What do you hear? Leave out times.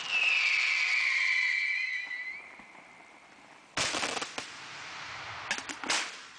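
Aerial fireworks bombs fired from mortar tubes: about five sharp, loud bangs at uneven intervals, each trailing off in a rolling echo.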